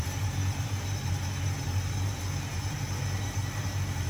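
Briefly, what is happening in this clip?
Hotpoint 9327 vented tumble dryer running on low heat: a steady, even motor-and-drum rumble with a low hum. Faint light ticks come through now and then.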